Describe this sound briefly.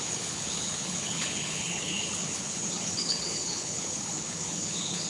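Summer woodland ambience: a steady high-pitched insect drone with a few short bird chirps scattered through, over a low steady hum.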